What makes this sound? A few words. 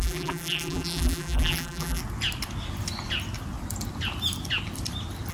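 bird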